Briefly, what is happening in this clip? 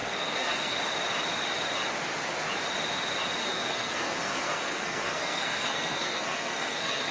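Heavy rain falling in a steady hiss.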